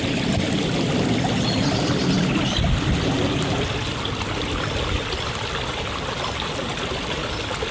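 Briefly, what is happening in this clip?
Small woodland stream running steadily, its water trickling and splashing over a low step of fallen branches and leaf debris.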